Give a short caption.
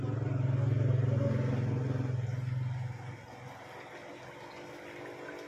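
Aquarium shop hum: air pumps and filters running steadily, several steady tones over a low watery hiss.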